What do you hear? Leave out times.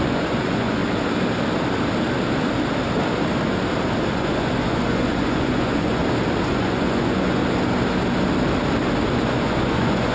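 Steady machine noise of web offset printing presses running in a print hall, an even rushing hum with no distinct strokes.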